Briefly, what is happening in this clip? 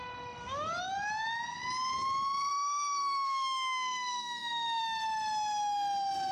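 Fire truck responding.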